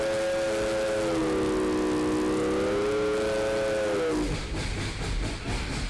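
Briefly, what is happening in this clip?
Steam locomotive whistle on Tweetsie Railroad No. 190, a Baldwin 4-6-0, heard at close range from inside the cab.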